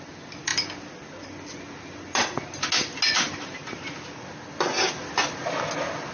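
Steel ladle stirring a pan of thick simmering tamarind chutney, clinking against the pan several times, most of the clinks coming between about two and five seconds in.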